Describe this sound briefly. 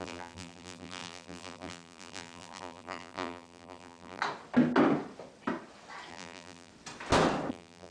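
Dogs' claws ticking on a tiled kitchen floor as they move about.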